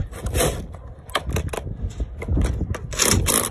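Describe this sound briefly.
Cordless impact wrench with a universal socket working the spindle bolts on a steel mower deck.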